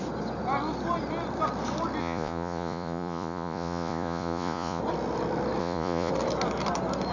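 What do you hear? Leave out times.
Indistinct, distant voices of players calling to each other across an open sports field, over a steady low hum.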